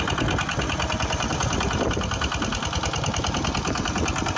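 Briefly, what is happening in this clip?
Single-cylinder diesel engine of a two-wheel walking tractor running hard as it drags a loaded rice trailer through deep mud.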